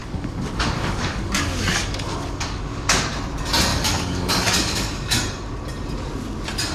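Pitchforks scraping over the floor and tossing old hay and feed into a wheelbarrow: a run of short rustling scrapes, one or two a second, over a steady low hum.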